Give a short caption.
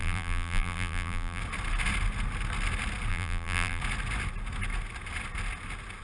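Suzuki V-Strom 650's V-twin engine running steadily at road speed under the rushing noise of riding.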